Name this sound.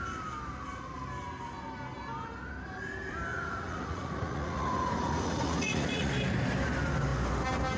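siren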